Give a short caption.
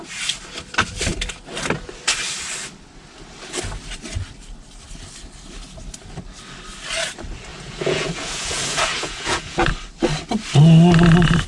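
Clothing rustling and small knocks and clicks as people shift about on a van's back seat.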